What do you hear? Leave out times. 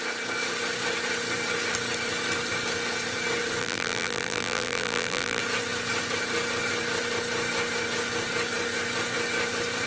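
Homemade plastic shredder running steadily, driven by a half-horsepower electric motor through a bicycle chain reduction and a worm-drive gearbox: a steady whirring hum with a few held tones, while a plastic water bottle is fed into its cutters.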